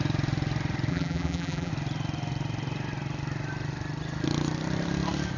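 Small motorcycle engine running as the bike rides away, its steady low putter fading, with a brief swell about four and a half seconds in.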